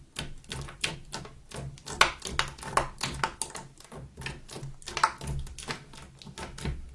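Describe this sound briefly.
Red and yellow glitter slime clicking as long acrylic nails press and poke into it.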